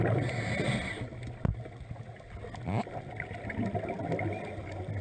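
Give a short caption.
Scuba regulator breathing underwater.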